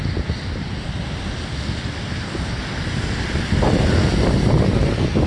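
Heavy surf breaking on a sandy beach, with strong wind buffeting the microphone; the sound grows louder about three and a half seconds in.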